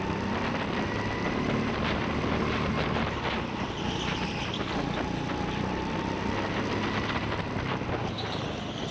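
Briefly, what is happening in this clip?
Go-kart motor heard onboard while racing on an indoor track: a whine that slowly rises and falls in pitch as the kart speeds up and slows, over a constant noisy rumble.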